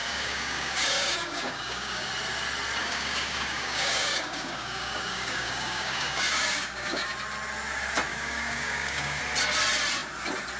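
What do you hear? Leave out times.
Cord King Model 44 firewood processor working off a farm tractor's PTO: the tractor engine runs steadily while the machine's saw and splitter work through logs.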